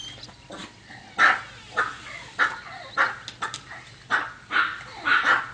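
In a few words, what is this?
dog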